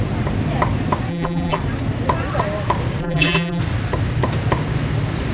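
Steel meat cleaver chopping Vietnamese roast pork (heo quay) on a thick round wooden chopping block: a quick, even run of sharp chops, about three a second.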